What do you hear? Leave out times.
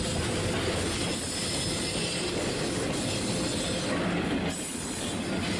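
Double-stacked intermodal container well cars of a freight train rolling past, a loud, steady rumble of steel wheels on the rails.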